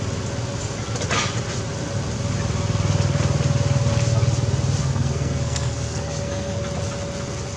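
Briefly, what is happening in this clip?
Street background noise: traffic going by in slow, rising and falling swells of low rumble.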